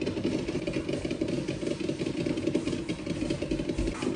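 A steady, fast mechanical rattle, like a small motor running, with a brief low thump about four seconds in.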